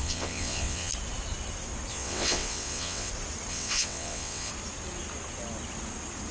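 A few sharp clicks from a spinning rod and reel being handled, over a low steady rumble.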